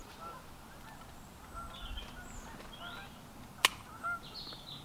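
Waterfowl calling with short, scattered honks, and one sharp click about four seconds in.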